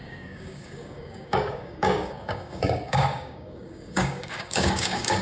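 A metal tube cake pan knocking and clacking against a wire cooling rack as the cake is turned out: a string of about nine irregular sharp knocks starting about a second in.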